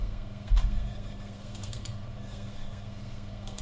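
Computer keyboard keys tapped a few times, short scattered clicks over a steady low hum.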